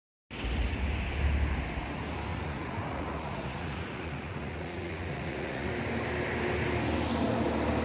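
Steady outdoor background noise, rumble and hiss with wind on the microphone and a faint hum of distant traffic, cutting in suddenly under half a second in after silence.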